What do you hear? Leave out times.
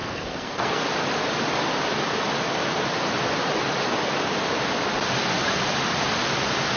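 Waterfall pouring into a deep rock pool.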